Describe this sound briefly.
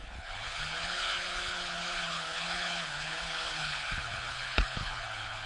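Pole saw motor running, its pitch rising and falling again and again as it is revved and eased off while cutting into the tree, with a couple of sharp knocks.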